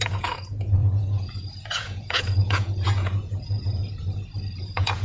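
A kitchen utensil clinking against a glass or ceramic bowl, about nine separate, irregularly spaced clinks, over a low steady hum.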